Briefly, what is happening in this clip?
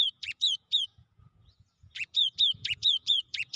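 Cinereous tit (gelatik batu) singing.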